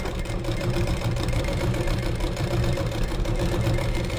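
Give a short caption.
Sewing machine running at a steady speed, stitching a cord into a folded strip of gold fabric to make thread piping, using a single-sided left presser foot.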